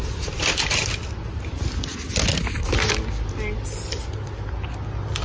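Steady low outdoor rumble with a few short clicks and crunches as a spoon digs into a food bowl and a big bite is taken.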